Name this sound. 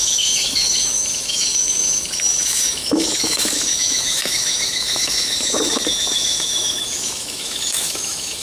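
insects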